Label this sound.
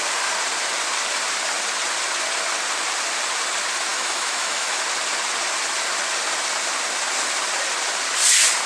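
background noise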